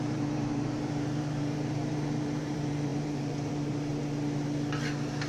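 Steady machine hum with a constant low drone, and two faint light clicks about four and a half seconds in.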